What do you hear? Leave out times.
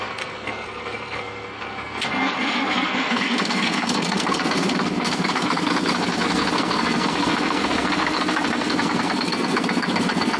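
A semi truck's diesel engine being cranked by its starter.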